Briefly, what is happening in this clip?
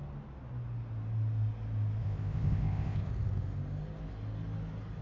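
Road traffic on a city street: cars, a bus and motorbikes running past with a steady low engine rumble.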